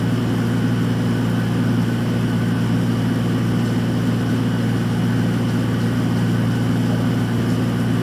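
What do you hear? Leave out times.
A steady low machine hum with a thin high whine above it, unchanging throughout; no distinct event stands out above it.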